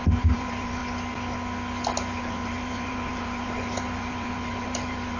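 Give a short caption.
Computer mouse clicks, a few short sharp ones spread out.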